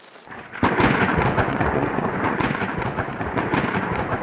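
Thunderstorm: a light hiss of rain, then about a second in a sudden loud clap of thunder that goes on rumbling under steady rain.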